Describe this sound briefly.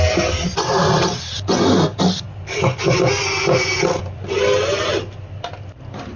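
Cordless drill running in several short bursts, driving screws into wooden drawer-runner strips, with clicks and knocks of laminated particleboard drawer parts being handled and fitted in between.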